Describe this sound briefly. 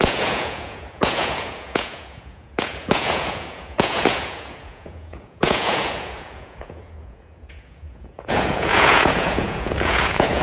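Aerial fireworks going off.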